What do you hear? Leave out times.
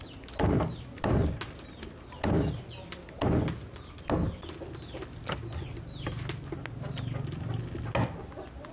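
Cleaver chopping a pig leg into chunks on a wooden chopping board.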